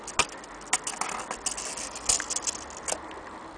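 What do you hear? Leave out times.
Handling sounds of an old pine wood case and a steel tape measure.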